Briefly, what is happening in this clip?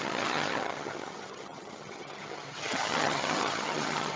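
Sea waves washing in.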